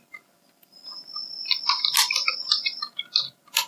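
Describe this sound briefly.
Computer keyboard typing: a run of irregular, light key clicks as a command is typed.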